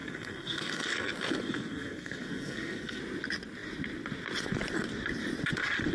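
Inline skate wheels rolling and scraping on a roller hockey rink, with many sharp clacks of sticks and puck; the noise grows louder near the end.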